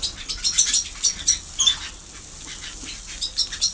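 Mixed birdseed rustling and pattering as a hand scoops a handful from a plastic bucket and lets it run back in: a loose scatter of small, high ticks, thickest in the first two seconds and again near the end.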